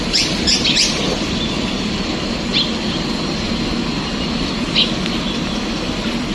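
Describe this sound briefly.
Small birds giving short, high chirps.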